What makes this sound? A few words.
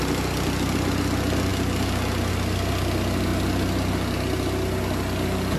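plate compactor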